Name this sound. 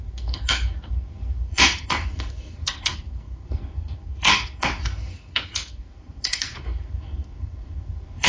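ratchet wrench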